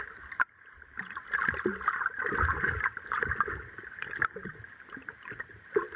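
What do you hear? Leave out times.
Underwater sound picked up by an action camera in its waterproof housing resting on a lake bed: a steady muffled hiss of water with irregular crackles and low knocks against the housing.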